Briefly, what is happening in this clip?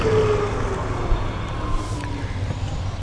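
Golf cart driving off along a paved cart path, its faint motor whine sliding slightly lower in pitch and fading as it moves away, over a steady low hum.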